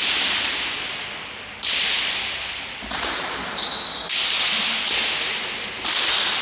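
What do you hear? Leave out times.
Hand pelota rally in an enclosed fronton: the hard leather-covered ball cracks off the players' bare hands.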